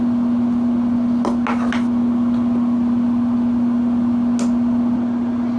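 A steady low background hum, with three quick clicks about a second and a half to one and a half seconds in and one fainter click near the end.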